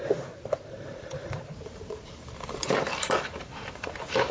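The cardboard phone box and packaging being handled as the phone is lifted out. It is quiet at first, then there are a few short rustling scrapes about three seconds in and again near the end.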